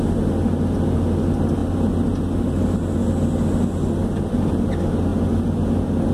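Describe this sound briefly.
Hydraulic excavator's diesel engine running steadily with a constant low hum, heard from inside the operator's cab as the machine works.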